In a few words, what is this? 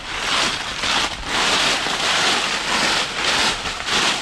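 broom sweeping leaves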